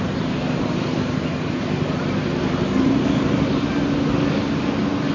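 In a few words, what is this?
engine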